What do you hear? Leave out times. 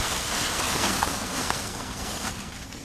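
Dry fallen leaves crunching and crackling under hurried footsteps, as two people drag a deer through the leaf litter.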